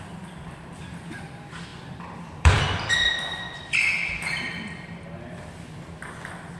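A sharp thud about two and a half seconds in, followed by two ringing pings of a table tennis ball bouncing on the hard floor, over the low steady hum of the hall.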